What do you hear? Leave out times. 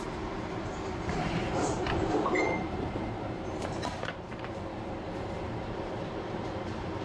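An electric fan running with a steady hum made of several constant tones.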